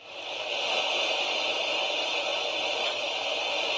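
A steady hiss that starts suddenly just after the beginning and holds even throughout.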